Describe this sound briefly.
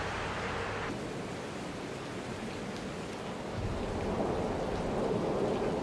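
Hailstorm.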